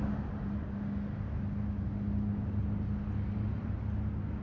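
A motor humming steadily at one low, even pitch, with a light hiss over it.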